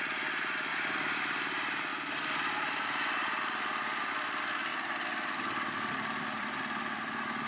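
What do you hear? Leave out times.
Two-wheel walking tractor's single-cylinder diesel engine running steadily while pulling a trailer loaded with rice sacks through sticky mud.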